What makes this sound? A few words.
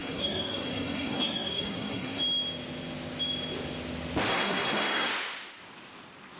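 circuit breaker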